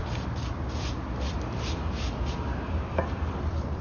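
Light, quick scraping and rustling of potting soil being brushed and cleared around a potted plant with a plastic scoop and gloved hands, several strokes a second, over a steady low hum.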